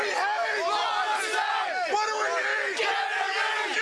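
A crowd of young people shouting and yelling together, many voices overlapping loudly.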